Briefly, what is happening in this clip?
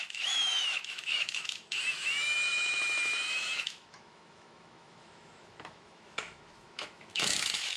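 Cordless electric ratchet running in spurts as it unscrews a bolt, its motor whining with a wavering pitch.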